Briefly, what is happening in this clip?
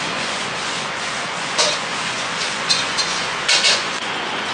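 A few sharp knife chops on a wooden cutting board over a steady hiss.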